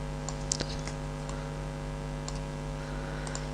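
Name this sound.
computer mouse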